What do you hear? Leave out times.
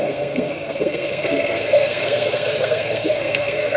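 Scuba diver breathing through a regulator underwater: a hissing inhale.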